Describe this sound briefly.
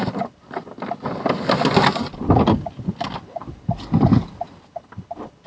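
A driver getting out of a car.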